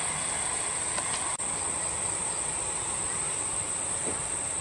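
Airbus A320's jet engines running at taxi power, a steady rumble and hiss, under a constant high-pitched insect buzz from the grass. The sound drops out for an instant about one and a half seconds in.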